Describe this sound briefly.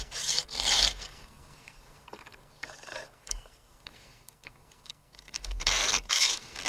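Round file rasping in repeated strokes through the cutters of a dull 3/8-pitch chainsaw chain as it is hand-sharpened.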